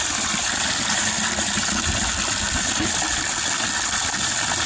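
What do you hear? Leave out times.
Garden hose stream splashing steadily into the pooled water in a plastic septic distribution box. This is a flow test, the water draining from the box out to the leach-field pipes.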